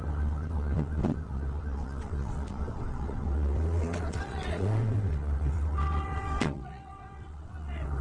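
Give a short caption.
Loud, steady low rumble of running vehicle engines and traffic picked up by a phone recording from inside a car.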